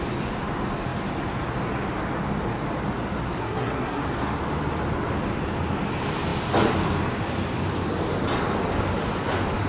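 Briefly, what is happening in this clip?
Antonov An-70's Progress D-27 propfan engines, with contra-rotating eight- and six-bladed propellers, running steadily on the ground.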